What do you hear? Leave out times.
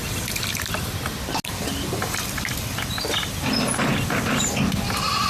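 Pieces of goat intestine dropped and handled in water in a cooking pot, with scattered soft clicks and small splashes.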